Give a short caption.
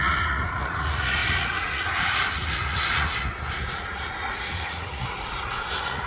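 Radio-controlled model F-15 Eagle jet flying, its engine whine running steadily and swelling on two passes.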